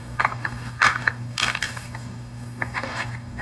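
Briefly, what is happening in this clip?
Red plastic lids of a dog puzzle feeder clacking and scraping as a Saluki noses them open to get at treats: a few scattered sharp clicks.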